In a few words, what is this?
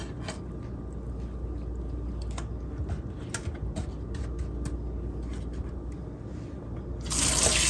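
water tap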